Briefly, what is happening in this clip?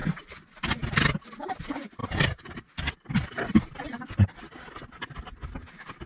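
Hand and power-tool work on aerated concrete while fitting flush-mount electrical boxes. Irregular knocking and scraping.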